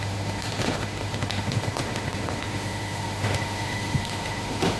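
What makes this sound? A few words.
plastic packaging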